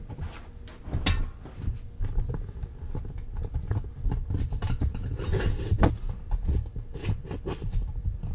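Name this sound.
handling noise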